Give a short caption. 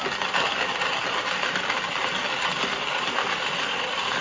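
Light clinks and knocks of kitchen items being handled.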